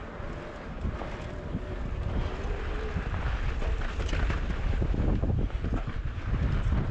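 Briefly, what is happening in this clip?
Wind buffeting the microphone during a mountain bike ride, over a low rumble of tyres rolling on a dirt trail, with frequent short knocks and rattles as the bike runs over rocks and roots.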